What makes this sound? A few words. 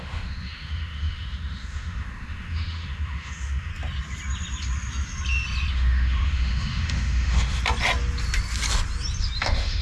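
wind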